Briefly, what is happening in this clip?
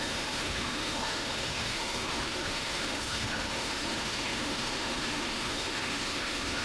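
Steady splashing and sloshing of water as laundry is rinsed by hand in a plastic basin.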